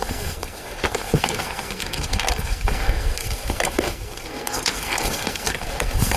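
Hiking boots stepping and scraping on rock during a scramble: a string of irregular sharp knocks and clicks.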